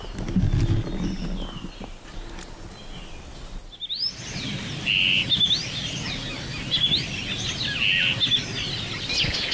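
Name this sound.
songbird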